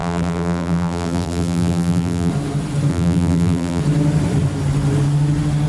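Stand-on commercial mower's engine running steadily under load as it cuts through long, thick grass.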